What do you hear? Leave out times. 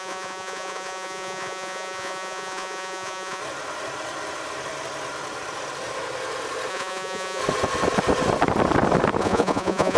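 1985 Oldsmobile's 5.0-litre V8 idling with no belt squeal, now that the power steering belt is off and only the alternator belt is driven.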